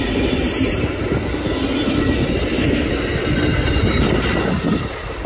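Amtrak Wolverine passenger cars rolling past close by, their wheels running on the rails with a steady rumble that eases off about four and a half seconds in as the last car goes by.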